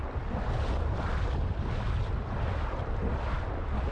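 Strong wind buffeting the microphone as a steady low rumble, with water splashing as a retriever dog bounds out through shallow marsh water.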